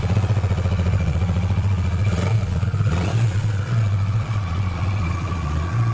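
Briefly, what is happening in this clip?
Kawasaki Versys 650 parallel-twin engine through its stock exhaust, running loud and steady.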